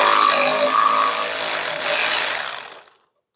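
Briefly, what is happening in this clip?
Cordless power tool driving a 9/16 socket to loosen a pop-up camper winch's mounting bolts.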